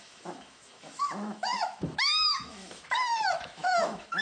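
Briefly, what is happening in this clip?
Hungarian vizsla puppies whining and squealing: many short, high-pitched cries that rise and fall, coming in quick overlapping runs.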